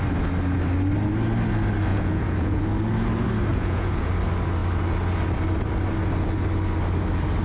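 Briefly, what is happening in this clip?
Snowmobile engine idling with a pitch that wavers.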